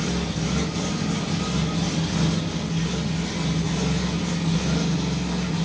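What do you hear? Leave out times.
Three-rotor rotary engine of an RX8 drift car on a cold start after weeks of sitting.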